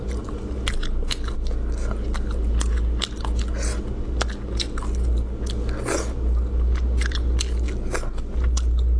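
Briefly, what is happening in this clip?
Close-up chewing and biting as spiced braised rabbit head is eaten, with many sharp clicks and crunches of meat and small bones being pulled apart and chewed. A steady low hum runs underneath.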